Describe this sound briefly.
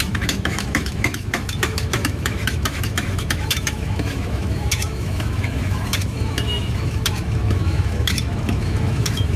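Two metal spatulas chopping and scraping ice cream mix and cookies on the frozen steel plate of a fried ice cream cart.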